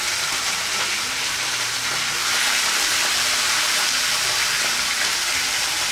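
Whole fish frying in hot oil in a pan: a steady loud sizzle that grows louder a little under two and a half seconds in, as a second fish goes into the oil.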